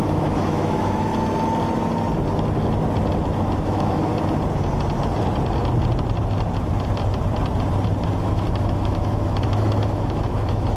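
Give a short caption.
Vintage dirt-track race car's engine running hard at racing speed, heard close to its open air cleaner. The engine's pitch rises and falls several times as the throttle is worked through the corners.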